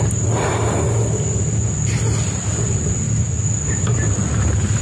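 Insects in the swamp vegetation droning with one steady, high-pitched whine, with a single light click about four seconds in.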